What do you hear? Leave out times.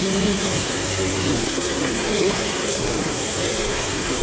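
Riccar 100 upright vacuum cleaner running steadily with a high whine as it is pushed back and forth over hardwood floor and a rug.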